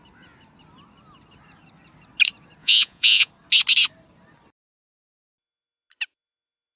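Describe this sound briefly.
Male black francolin calling.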